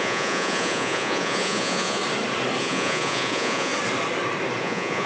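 Radio-controlled model semi-truck pulling tanker trailers, driving past with a steady mechanical running noise. A high hiss joins it for a couple of seconds in the middle.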